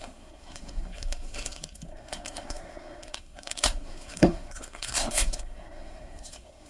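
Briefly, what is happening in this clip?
Foil wrapper of a Panini Elite Extra Edition baseball card pack being torn open and crinkled by hand.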